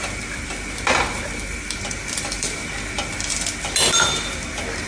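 A slotted metal spatula knocks against a square griddle pan while pancakes are being turned: one sharp clack about a second in and a louder one near four seconds with a brief metallic ring. A few light taps come in between.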